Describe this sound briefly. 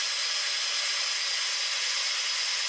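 Power tool with a wire brush running against rusty steel, scouring rust off a rear wheel spindle's mounting face so a plate will sit flat.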